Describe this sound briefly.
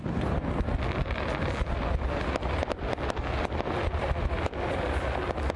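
Fireworks display: a continuous run of pops and crackles from bursting shells and rising rockets, over heavy wind buffeting on the microphone.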